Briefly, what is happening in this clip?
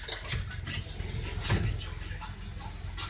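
Steady low rumble of a city bus engine heard from inside the passenger cabin.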